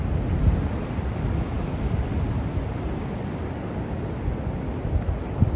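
Ocean surf washing steadily onto the beach, with wind rumbling on the microphone in uneven low gusts.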